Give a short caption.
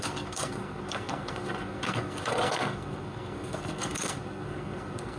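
Hard plastic clacks and knocks as a Nerf blaster's shell halves are handled and set down on a workbench.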